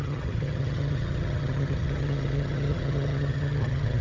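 BMW R1200RT's boxer-twin engine running steadily at low revs as the bike rolls slowly.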